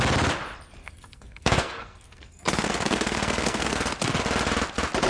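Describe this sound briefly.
Automatic gunfire.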